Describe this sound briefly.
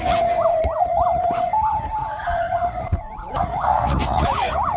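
Police sirens.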